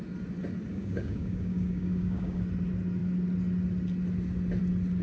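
Freight train of covered hopper cars rolling past, wheels rumbling with a few faint knocks, under a steady low hum that grows stronger about one and a half seconds in.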